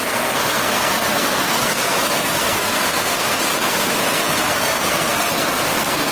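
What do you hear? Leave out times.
River rapids: a steady rush of fast whitewater.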